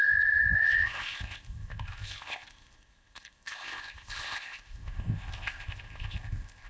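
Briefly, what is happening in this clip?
Bare feet wading through shallow muddy water in grass, a run of irregular sloshing, splashing steps.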